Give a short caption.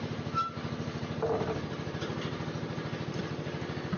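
A motor runs steadily throughout with an even hum, and a scattering of short clinks and knocks from tyre and wheel work breaks through it.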